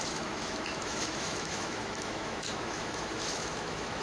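Steady whoosh of an electric fan running, with a few short clicks from eating and handling food, the sharpest about two and a half seconds in.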